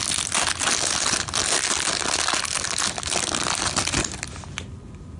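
Clear plastic wrapper of an Absolute football card pack crinkling and tearing as it is pulled open by hand. The crinkling stops about three-quarters of the way through, leaving only a few faint clicks.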